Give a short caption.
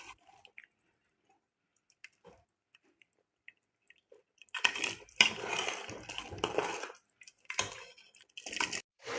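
Tap water running into a kitchen sink while dishes are washed by hand, with repeated clinks and knocks of steel pots and plates.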